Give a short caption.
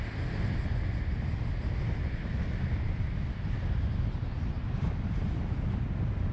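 A car driving along: a steady low rumble of engine and tyre road noise that does not let up.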